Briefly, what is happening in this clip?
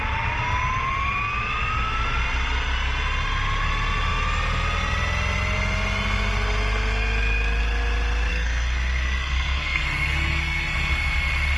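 SAB Goblin 570 electric RC helicopter spooling up, heard from a GoPro mounted on the helicopter.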